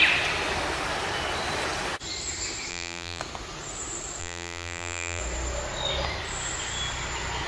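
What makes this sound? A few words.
birds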